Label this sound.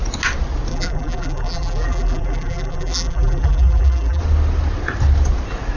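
computer keyboard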